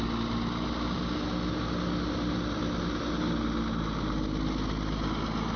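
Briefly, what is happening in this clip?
Schlüter Super 1500 TVL tractor's six-cylinder diesel engine running steadily under load while pulling a plough, its note wavering a little.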